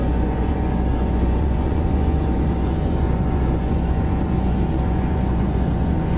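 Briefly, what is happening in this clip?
Diamond DA20 light aircraft's piston engine and propeller running at a steady cruise, heard from inside the cockpit as a loud, unbroken drone.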